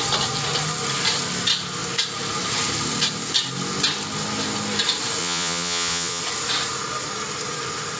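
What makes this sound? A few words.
wok stir-frying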